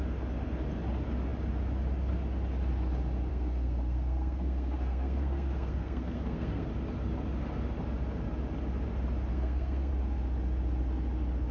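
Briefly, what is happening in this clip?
Diesel engine of a Komatsu PC78US-8 compact excavator running steadily at idle, a low, even rumble.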